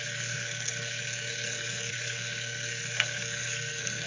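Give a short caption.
A steady mechanical hum with a few fixed tones runs throughout.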